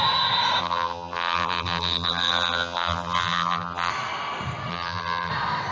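Indoor volleyball rally: the ball being struck during play, with a sharp hit near the end as it is attacked at the net, over players' and spectators' voices echoing around the gym.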